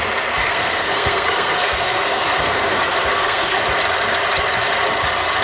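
Central Machinery (Harbor Freight) benchtop mini lathe running steadily while a 3/16-inch twist drill in the tailstock chuck bores through the center of a spinning bolt, enlarging a pilot hole. An even motor whine mixed with the scraping of the cutting.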